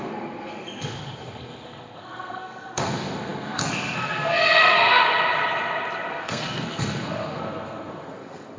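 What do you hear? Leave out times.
Volleyball rally in an echoing sports hall.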